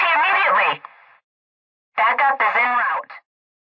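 Only speech: a voice in the first second, then a short spoken phrase about two seconds in.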